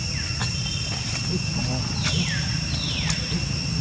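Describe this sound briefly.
Steady outdoor insect drone, two high held tones, over a low rumble.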